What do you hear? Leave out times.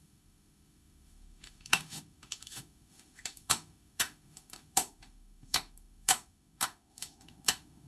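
Clear slime being squeezed and worked by hand.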